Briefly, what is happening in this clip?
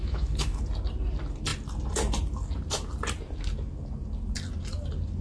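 Close-up eating of instant noodles: chewing and mouth sounds, with many sharp clicks and taps of chopsticks against a ceramic bowl scattered throughout.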